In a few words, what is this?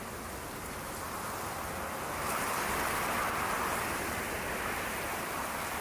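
noise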